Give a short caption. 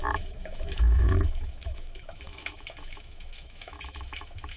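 Underwater water noise around a diving spearfisher.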